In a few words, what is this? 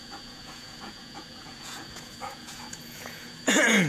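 dog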